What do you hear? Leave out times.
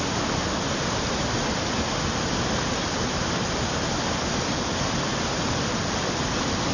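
Waterfall and cascading stream water rushing steadily at a constant level.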